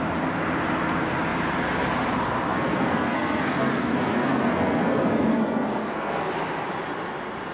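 Engine and tyre noise of a motor vehicle going by, building to a peak about five seconds in and then fading away, with small birds chirping high above it.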